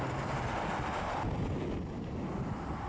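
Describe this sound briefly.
Road traffic at an intersection.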